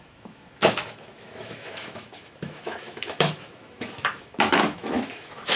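A cardboard shipping box being opened by hand: packing tape slit with a knife and ripped off, with cardboard flaps and packaging crackling and rustling in irregular bursts. The loudest sound is a sharp crack about a second in.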